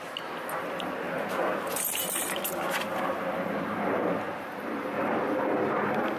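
A dog's fur rubbing and scraping right against the microphone as it nuzzles the camera, with the metal links of its chain collar jangling, most brightly about two seconds in.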